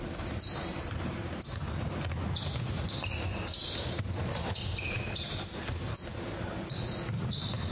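Basketball game in a hall: the ball bouncing on the wooden court and many short, high sneaker squeaks as players cut and change direction, over a steady low hall rumble.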